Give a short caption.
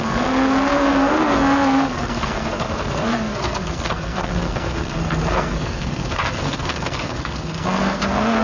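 In-car sound of a rally car driven flat out on a gravel forest stage: the engine revs rise and fall again and again through gear changes and corners, with gravel noise and stones clattering under the car.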